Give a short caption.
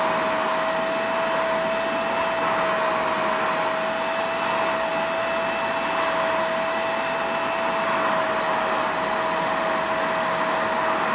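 Vax Spotwash spot cleaner's suction motor running steadily with a constant whine, its hand tool drawn over a wet fabric sofa arm to suck up the cleaning solution.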